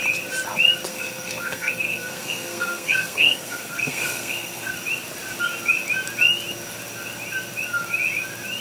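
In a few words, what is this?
frogs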